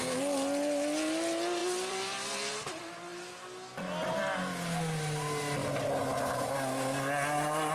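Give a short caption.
GT race car engines at full throttle on a hillclimb, one car after another, the engine note rising and falling as the cars accelerate, shift and brake for corners.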